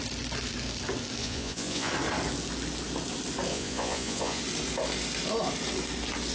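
Beaten eggs and sausage frying in a nonstick pan, sizzling, while a slotted spatula scrapes through the setting egg with scattered taps against the pan. The sizzle gets louder about one and a half seconds in.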